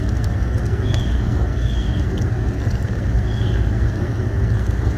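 Small fire of cardboard and paraffin wax burning in a cookie-tin firepit, crackling with a steady patter of small pops. A few short, faint high chirps sound over it.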